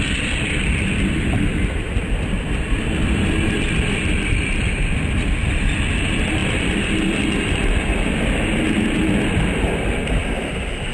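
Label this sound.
train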